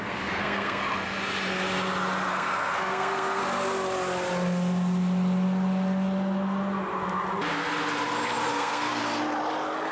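A car's engine pulling at a fairly steady note as it takes a curve and passes. About three-quarters through, the sound changes abruptly to another car's engine with loud tyre noise from a skid, tyres smoking.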